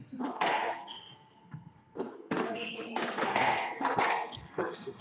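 Squash ball struck by rackets and smacking off the court walls in a rally: sharp knocks about a second apart. Short shoe squeaks on the wooden court floor come in between.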